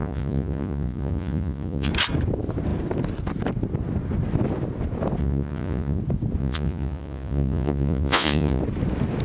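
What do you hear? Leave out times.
Steady wind buffeting the microphone, broken by a few sharp 5.56 rifle reports.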